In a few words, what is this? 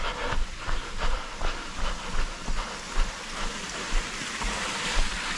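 footsteps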